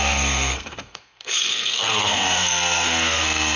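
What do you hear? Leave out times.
Angle grinder with a thin cut-off wheel cutting into a rubber intake elbow.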